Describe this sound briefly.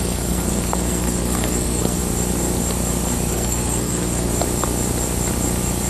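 Steady chorus of insects, a high pulsing trill that runs on without a break, over a low steady hum.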